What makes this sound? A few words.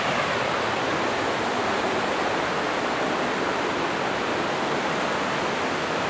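stream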